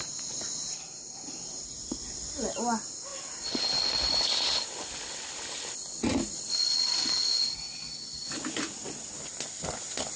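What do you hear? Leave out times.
Insects chirring in a steady high drone.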